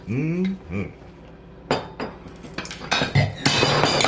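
Plastic butter dish and table knife handled on a kitchen counter: the lid clatters and the knife clinks against the dish, with a longer stretch of plastic rattling about three and a half seconds in.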